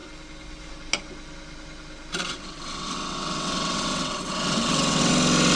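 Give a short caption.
Half-inch deep-fluted bowl gouge cutting the inside of a green casuarina bowl spinning on a lathe: a steady rushing hiss of wet shavings being cut away. It comes in three long passes.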